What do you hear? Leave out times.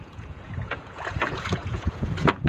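Wind rumbling on the microphone over water sloshing around a small paddled outrigger boat, with frequent short knocks and rustles as a wet fishing net is pulled in over the side and piled in the hull.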